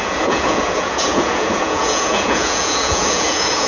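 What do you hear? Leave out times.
Running sound of a KiHa 100 diesel railcar heard from inside the cab: a steady drone from the engine and running gear.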